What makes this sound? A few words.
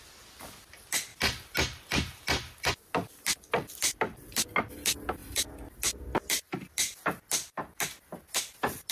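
wood knocking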